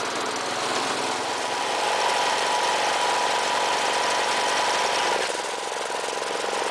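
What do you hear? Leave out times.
Cub Cadet 127 garden tractor's single-cylinder Kohler engine running steadily with a fast, even chug.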